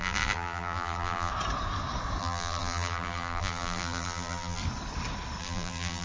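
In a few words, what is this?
fishing reel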